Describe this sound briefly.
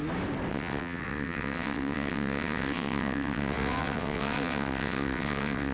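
Ski-Doo 850 snowmobile's two-stroke twin engine being ridden hard through deep powder.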